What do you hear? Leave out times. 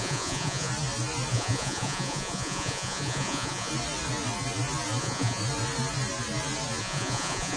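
Wood-Mizer LT40 sawmill cutting, its sound slowed to quarter speed into a deep steady hum under an even hiss.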